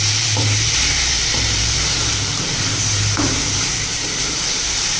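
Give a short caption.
Ground tomato sizzling as it fries in oil and spice masala in a kadai, stirred with a spatula. A few sharp knocks of the spatula against the pan sound over the steady sizzle.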